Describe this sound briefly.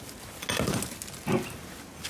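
A long-handled digging tool chopping into soil and old root and frond debris at the base of a cycad, clearing the dirt away.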